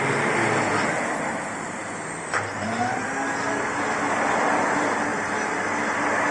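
Truck brake drum lathe running: a steady motor hum with a broad whir. A sharp click comes about two and a half seconds in, and a second motor note then rises briefly and holds steady.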